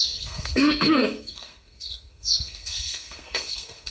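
A brief wordless voice sound about a second in, with a few short high bird chirps around it.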